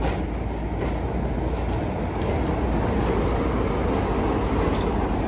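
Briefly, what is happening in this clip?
Class 33 diesel locomotive with a Sulzer eight-cylinder engine, drawing slowly past on arrival with its engine running. The sound builds as it nears and passes, and there are a few sharp clicks.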